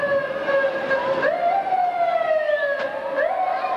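A siren wailing: one steady tone that jumps up in pitch twice and slides slowly back down in between.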